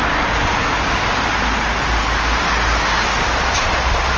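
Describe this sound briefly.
Steady outdoor background noise of distant road traffic, with a low wind rumble on the microphone.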